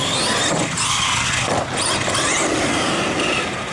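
Radio-controlled monster truck driving on concrete, its motor and gears whining up and down in pitch as the throttle changes, with tyre noise underneath. Two sharp knocks come about a second apart near the start.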